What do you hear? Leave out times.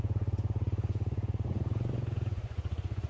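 A vehicle engine running with a fast, even pulsing beat.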